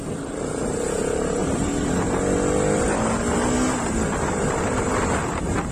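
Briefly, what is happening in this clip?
Motorcycle engine running under the rider as the bike accelerates.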